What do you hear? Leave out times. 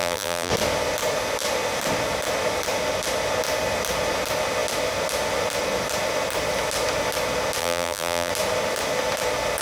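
ANDELI TIG-250 series TIG welder in low-temperature (cold) pulse mode welding 3 mm stainless steel.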